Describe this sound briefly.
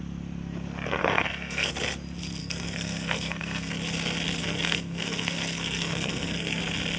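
A fire engine's pump engine runs steadily under load while water jets hiss from fire hose nozzles.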